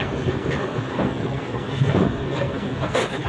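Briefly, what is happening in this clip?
Steady machine noise of running workshop machinery, with a few light knocks and scrapes as damp molding sand is packed by hand into a casting mold.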